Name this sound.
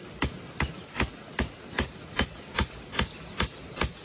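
hammer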